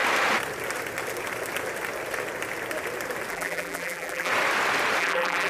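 Applause from a large crowd, many hands clapping. It drops to a lower level about half a second in and swells back up near the end.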